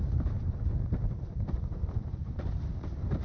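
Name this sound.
windsurf board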